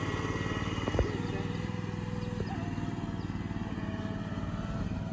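Engine of a WeedOo amphibious aquatic weed harvester running steadily as the craft pushes through the pond water. There is a single sharp clunk about half a second in.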